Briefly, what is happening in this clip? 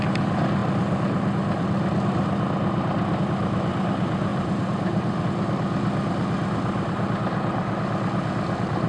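Douglas DC-3's twin radial piston engines idling with the propellers turning.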